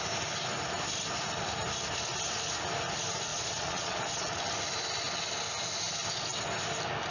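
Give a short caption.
A wood lathe spinning a palm-wood goblet while sandpaper is held against it: a steady rushing sanding hiss over the lathe's motor.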